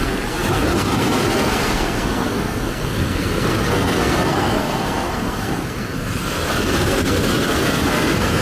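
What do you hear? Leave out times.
Small Mediterranean waves breaking and washing up on a sandy shore.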